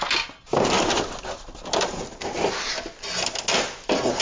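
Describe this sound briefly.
Metal road signs stacked upright on a shelf being leafed through by hand: sheet-metal signs clattering, knocking and scraping against one another in an irregular string of knocks.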